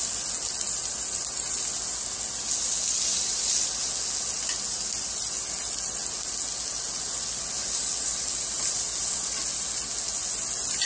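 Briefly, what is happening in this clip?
Salmon fillets, chicken skewers and beef sizzling on an electric grill plate: a steady hiss with a few faint clicks.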